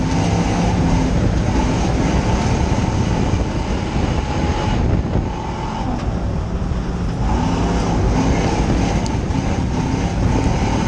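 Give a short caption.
Dirt-track stock car's engine running hard in a race, heard from inside the car.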